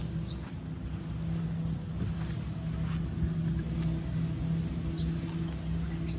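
Birds chirping, a series of short, high, falling calls, over a steady low hum.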